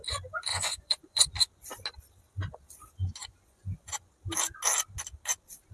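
A small metal spoon and miniature clay bowls clicking and scraping against each other as chopped vegetables are scraped from one bowl into another. It makes an irregular run of light clicks with a few short scrapes.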